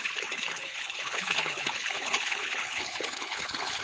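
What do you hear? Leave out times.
Water flowing steadily.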